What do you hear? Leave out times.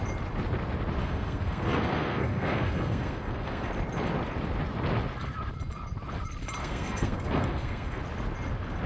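Mountain bike descending a rocky dirt singletrack at speed. Wind rushes over the microphone while the tyres rumble and the bike rattles and knocks over rocks and ruts.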